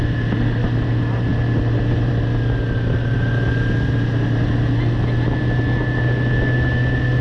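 Motorcycle engine running steadily under way, an even drone that does not rev up or down, with a thin steady whine above it.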